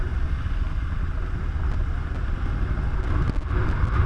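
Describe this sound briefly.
BMW R1200GS Adventure's air/oil-cooled flat-twin boxer engine running under load on loose gravel, its engine speed rising and falling as the rider works the throttle. Wind and bumping noise on the bike-mounted camera run through it.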